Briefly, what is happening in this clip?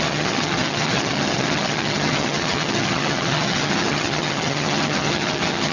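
Steady rushing noise of flowing water.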